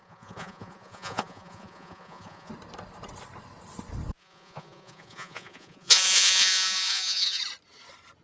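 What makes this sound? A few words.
circular saw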